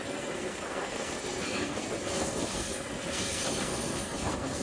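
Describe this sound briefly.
SuperVia Série 700 electric multiple unit running at speed, heard from an open window of the car: a steady rumble of steel wheels on the rails with clicks over the rail joints and some wheel squeal on the curves.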